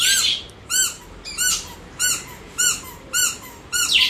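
Squeaky plush sandwich toy squeezed over and over by hand, about seven squeaks evenly spaced a little over half a second apart, each rising and falling in pitch.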